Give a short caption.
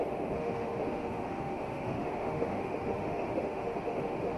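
Shallow river running over rocks, a steady rushing of water.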